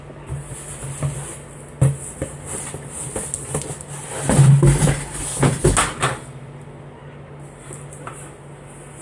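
Packaging handling noise: cardboard and paper rustling with a few knocks and thumps as a large food can is lifted out of a shipping box. The loudest burst comes about four and a half seconds in and lasts a second or so, over a steady low hum.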